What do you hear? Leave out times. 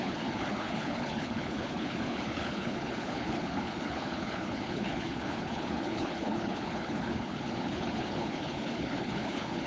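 Water rushing steadily out through the opened sluice gate of a tiger-prawn pond and churning into the harvest net held in the outflow, as the pond is drained for harvest.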